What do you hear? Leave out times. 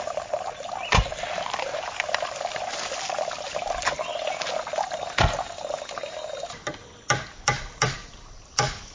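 A hammer striking nails into a log platform.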